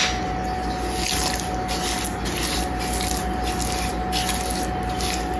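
Silicone spatula mixing ground chicken and spices in a glass bowl: soft squishing, scraping strokes, after one sharp click just after the start. A faint steady hum runs underneath.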